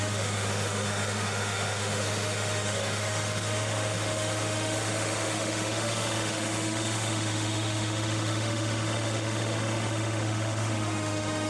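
Heavily loaded six-wheel cargo truck's diesel engine pulling up a steep climb, a deep steady drone.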